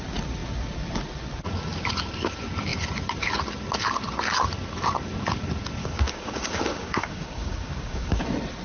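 Slime being squished and pulled by hand, giving a run of sharp, sticky crackles and pops, the loudest about six and a half seconds in.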